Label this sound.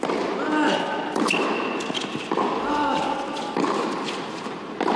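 tennis ball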